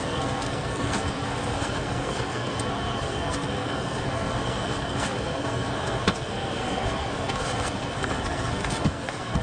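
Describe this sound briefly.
Steady machine hum with a faint high whine, broken by a few sharp clicks of a knife tip against a plate as raw steak is cut into small pieces.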